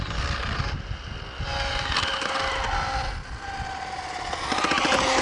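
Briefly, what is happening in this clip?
Arrma Limitless GT electric RC speed car driving back on its blown tires: the electric motor and drivetrain whine in steady tones over a rough rumble of tires on pavement.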